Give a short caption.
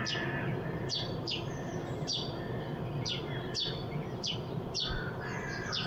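Songbirds singing.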